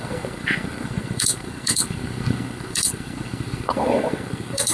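A few sharp clicks, several in quick pairs, from someone working a computer, over a faint low hum.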